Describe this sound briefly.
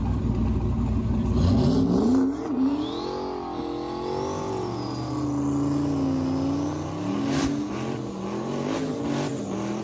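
Drag car engine running at a steady rumble.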